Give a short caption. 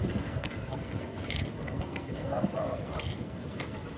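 Water lapping and trickling against the hull of a small rowed boat, with scattered light clicks and knocks.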